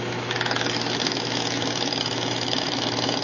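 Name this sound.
wood lathe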